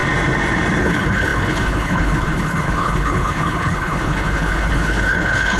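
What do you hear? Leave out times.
Motorcycle engine running under way, its pitch rising as it accelerates.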